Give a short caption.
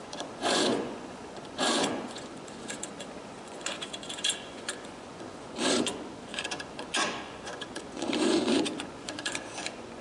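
Hand file scraping across a steel screwdriver tip held in a bench vise.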